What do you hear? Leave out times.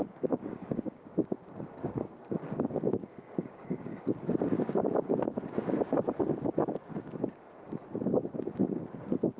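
Strong wind buffeting the camera microphone in irregular gusts, with dull rumbling thumps coming and going throughout.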